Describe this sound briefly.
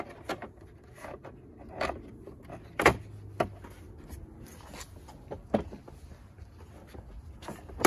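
Scattered plastic clicks and knocks as a gloss black mirror cover is handled and pressed onto a Ford F-150's side mirror housing, its clips snapping in.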